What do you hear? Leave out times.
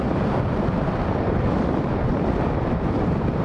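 Steady rush of wind on the microphone of a camera on a moving car, mixed with tyre and road noise.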